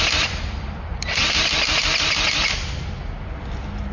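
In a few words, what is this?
grease gun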